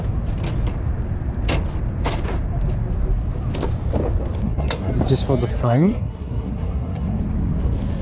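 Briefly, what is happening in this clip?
Outdoor ambience of a busy field: a steady low rumble of wind on the microphone and the chatter of people nearby.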